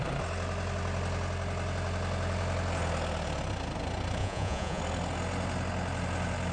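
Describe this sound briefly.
John Deere 6420 tractor's diesel engine running steadily while pulling a discbine mower through standing hay.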